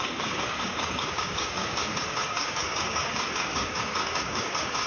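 WDP 4D diesel locomotive idling with a steady engine hum.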